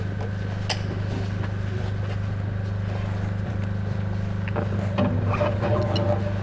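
Steady low electrical hum from an open sound system, with a few faint clicks and knocks, mostly around the middle.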